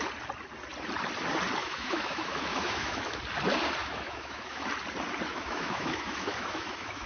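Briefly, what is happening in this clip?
Small waves washing onto a sandy beach.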